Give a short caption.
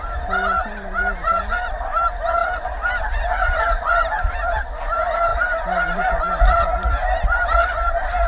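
A large flock of snow geese calling continuously, a dense chorus of many overlapping short honks.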